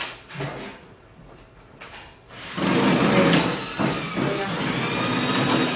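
Electric hand drill boring a hole for a mug hook in the mug holder; after a quiet stretch with a couple of short knocks, the drill starts about two and a half seconds in and runs steadily.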